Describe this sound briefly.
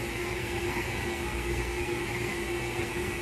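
A steady mechanical hum with a faint, even high whine, unchanging throughout.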